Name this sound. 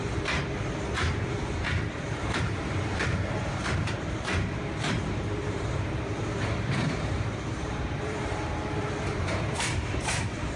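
knocking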